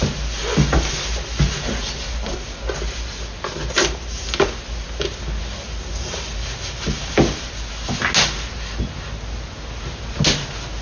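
Handling and movement noise from someone trying on a small leather shoulder bag: soft knocks and a handful of sharp clicks over a steady low hum, the loudest click about two-thirds of the way through.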